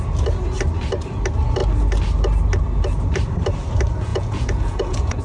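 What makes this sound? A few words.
turn signal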